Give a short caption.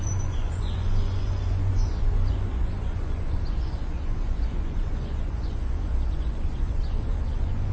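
Steady low background rumble with frequent short, high chirps from small birds.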